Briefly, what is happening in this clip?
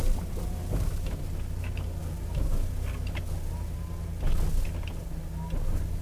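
A pickup-mounted snowplow being worked.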